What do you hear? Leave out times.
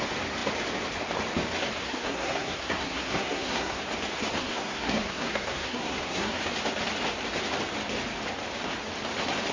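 Heavy hail pelting corrugated tin roofs and plastic sheeting, a loud, steady, dense clatter of countless small impacts.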